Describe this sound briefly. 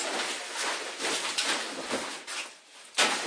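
Nylon backpack and gear being handled and packed.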